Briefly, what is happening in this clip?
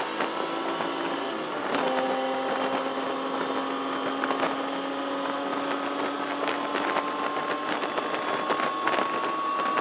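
1973 Datsun 240Z race car's straight-six engine heard from inside the cabin, pulling hard with its pitch climbing slowly.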